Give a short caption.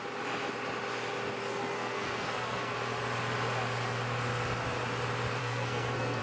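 Farm tractor's diesel engine pulling a weight-transfer sled under heavy load, a steady, even drone.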